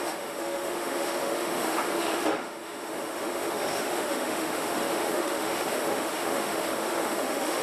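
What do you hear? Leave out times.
Antique sawmill's belt-drive power unit engine running steadily at a constant pitch, with a click and three brief dips in level.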